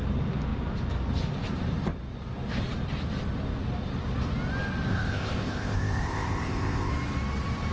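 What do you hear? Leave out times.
Fire engine's engine running steadily at a low rumble while it supplies a hose line.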